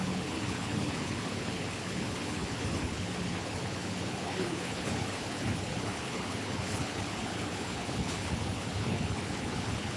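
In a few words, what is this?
background noise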